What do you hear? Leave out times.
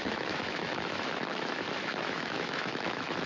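Heavy rain falling steadily.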